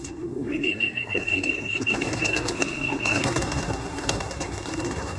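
Young domestic flying pigeons cooing, a low wavering coo that goes on throughout. A thin, high, steady trill joins about half a second in and lasts nearly three seconds. Scattered wing flaps follow as the birds fly up.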